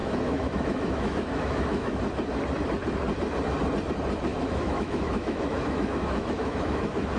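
Train running along the rails: a steady, dense rush of wheel-and-rail noise that starts abruptly.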